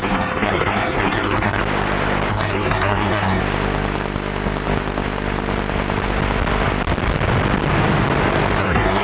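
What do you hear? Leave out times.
Walkera F210 racing quadcopter's brushless motors and propellers in flight: a steady hum of several even tones under a loud hiss.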